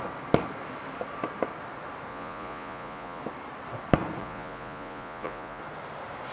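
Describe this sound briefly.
Aerial fireworks shells bursting.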